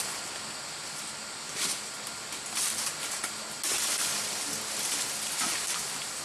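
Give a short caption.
Irregular sharp knocks, some coming in quick pairs and triples.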